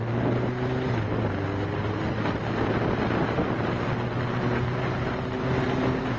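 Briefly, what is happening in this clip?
Honda motorcycle engine running steadily under way.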